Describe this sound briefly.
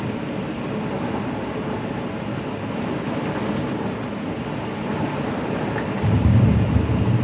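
Heavy downpour heard from inside a house: a steady hiss of rain.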